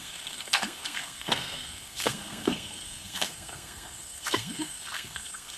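Topwater lure being twitched back across the water surface, popping and splashing in short irregular strokes about once a second.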